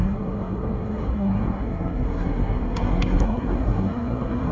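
Road traffic on a wide city street, a steady rumble with a car driving past. Three short sharp ticks come about three seconds in.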